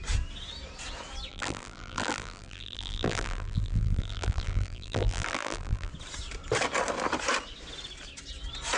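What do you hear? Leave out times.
Steel trowel scraping and knocking in a plastic mortar tub, hand-mixing a 3-to-1 sand and lime mortar in irregular strokes.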